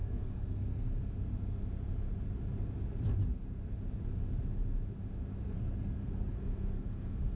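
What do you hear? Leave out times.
Steady road and engine noise inside a Suzuki Hustler's cabin as it drives along.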